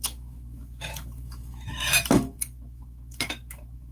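Cutlery and dishes clinking at a dinner plate: a few short, sharp taps spread out, with one louder, longer clatter about two seconds in.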